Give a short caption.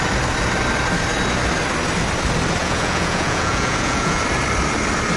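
Angle grinder with a cutting disc running at full speed and cutting through a ceramic tile: a loud, steady grinding with a high motor whine.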